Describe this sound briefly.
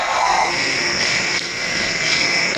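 Water being poured from a jug into a hot pot of rice and vegetables, with a steady liquid hiss and occasional knocks of a wooden spoon stirring in the pot.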